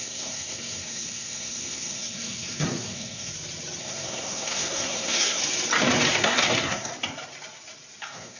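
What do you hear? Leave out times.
Belt-driven hammer mill with an electric motor running, grinding lumps of charcoal into powder: a steady hum and rush.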